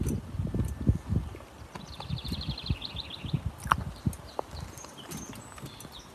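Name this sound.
footsteps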